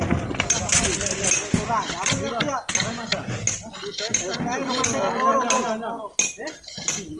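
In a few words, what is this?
rocks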